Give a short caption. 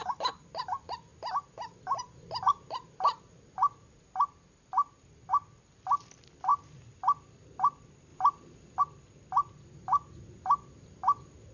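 White-breasted waterhen calling.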